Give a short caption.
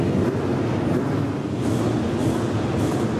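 Car engine idling, a loud, steady rumble echoing in a large hall.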